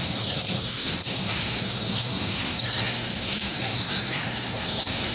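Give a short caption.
Open wood fire crackling with scattered sharp pops as it burns around a row of bamboo tubes. Short high chirps sound several times in the background.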